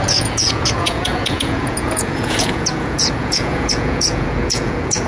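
Young puppies squeaking in short, high-pitched cries, several a second at irregular intervals, over a low background rumble.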